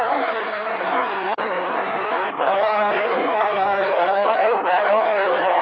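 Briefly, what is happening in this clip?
CB radio receiving long-distance skip on channel 28 (27.285 MHz): a jumble of garbled, overlapping voices in static.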